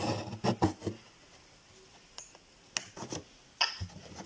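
Embroidery thread being drawn through fabric stretched in an embroidery hoop, with soft rustles and taps of the needle and hoop: a cluster in the first second, a pause, then more about three to four seconds in.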